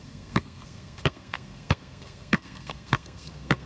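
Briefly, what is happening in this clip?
A basketball being dribbled on a paved court.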